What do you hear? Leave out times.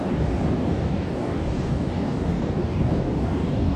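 Sea surf breaking and washing against the rocks of a rock jetty: a steady rushing noise.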